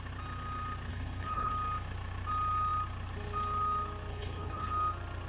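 A JCB skid steer's reverse alarm beeps about once a second, one steady high tone, over the steady running of its diesel engine as the machine backs up.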